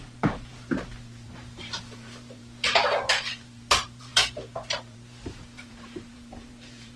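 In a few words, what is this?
handling noise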